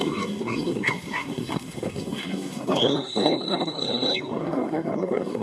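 A long, steady, high whistle blown as a command to a herding dog working cattle, starting about three seconds in and held for over a second before stopping sharply. Before it comes a quick run of short high chirps, with a constant low rustle of cattle moving close by underneath.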